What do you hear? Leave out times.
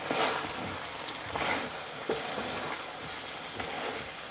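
Chicken and vegetables in thick red sauce stir-frying in a frying pan.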